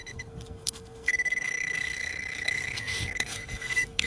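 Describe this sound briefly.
Handheld metal-detecting pinpointer probing wet shingle and sand, sounding a steady high beep tone that cuts in and out as the tip moves.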